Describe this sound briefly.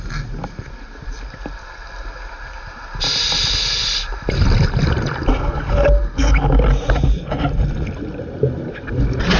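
Scuba diver breathing on a regulator underwater, heard through the camera housing.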